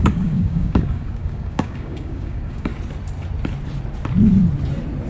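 A basketball dribbled on an outdoor court: sharp bounces less than a second apart, strongest in the first two seconds and fainter as play moves away, over a steady low background noise.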